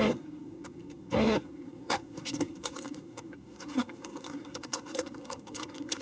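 The ZD985 desoldering station's vacuum pump runs in two short bursts, about half a second and nearly one and a half seconds in, sucking molten solder out of a through-hole joint through the gun's nozzle. After that come scattered light clicks and taps as the board and components are handled.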